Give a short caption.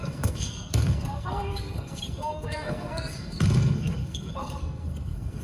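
Dodgeballs being thrown and hitting.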